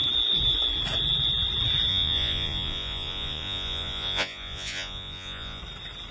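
A steady, high-pitched alarm tone sounding without a break over a low rumble, in blast-damaged surroundings. Near the middle the rumble drops suddenly after a click, and a few more short clicks follow.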